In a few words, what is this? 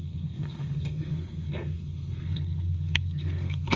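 fish handling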